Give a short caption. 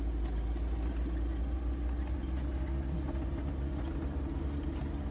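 Land Rover Series 3's 2.25-litre four-cylinder petrol engine running steadily under load, heard from inside the cab.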